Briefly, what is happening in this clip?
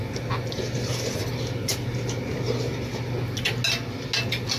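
Spoons and forks clinking and scraping on plates as people eat.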